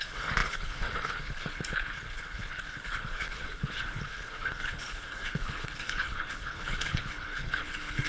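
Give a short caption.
Skis scraping and sliding over packed snow.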